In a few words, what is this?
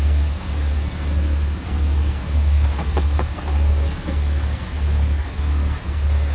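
boat engine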